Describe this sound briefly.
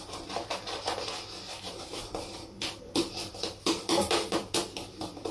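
Shaving brush scrubbing soap lather onto a stubbled face, a quick irregular run of soft wet brushing strokes.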